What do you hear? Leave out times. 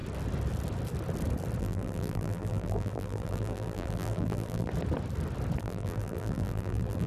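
Faired recumbent bike rolling on coarse asphalt at about 35 km/h: a steady low tyre rumble carried through the shell, with wind on the microphone and scattered small knocks and rattles.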